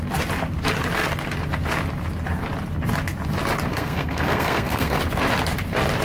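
Paper packaging rustling and crinkling as it is handled and searched through, in irregular bursts that get louder about four and a half seconds in.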